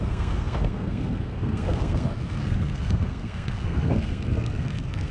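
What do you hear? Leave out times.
Wind buffeting the microphone over the steady noise of a boat under way on open sea.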